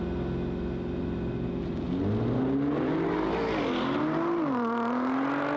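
Audi RS6 C7's twin-turbo V8 with an Akrapovic exhaust and a Nissan GT-R held at steady high revs on the start line. About two seconds in they launch: the engine pitch climbs, drops at two quick upshifts, and climbs again as the cars accelerate hard past.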